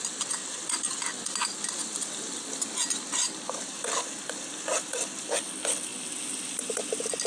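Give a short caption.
Metal spoon clinking and scraping against a metal pan while a stew is stirred and a small metal cup is emptied into it, over a steady sizzle of the simmering pan.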